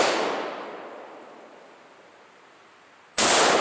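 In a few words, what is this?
rifle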